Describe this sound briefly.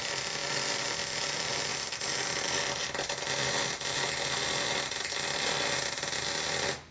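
MIG welding arc running steadily as a bead is laid on a steel truck suspension bracket.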